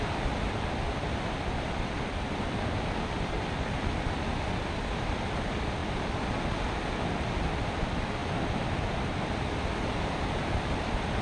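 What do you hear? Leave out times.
Steady rushing noise of air over the onboard microphone of a Wing Dragon flying-wing RC plane in flight, an even hiss with no distinct motor tone.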